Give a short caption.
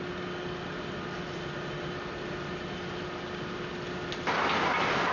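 Steady drone of a passenger-cargo ship's engines and machinery heard on board, with a few steady humming tones.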